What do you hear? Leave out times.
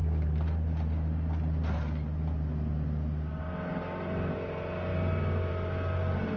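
A Bobcat 331 compact excavator runs steadily with a strong low engine hum while its bucket pulls apart a stone-block retaining wall, giving scattered knocks.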